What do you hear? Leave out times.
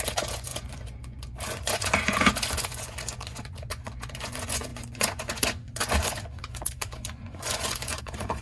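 Plastic wrappers on packaged toothbrushes and razors crinkling as they are handled, in irregular bursts.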